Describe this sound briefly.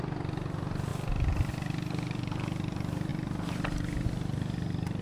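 Steady low engine hum, like a motor idling, with a few faint clicks.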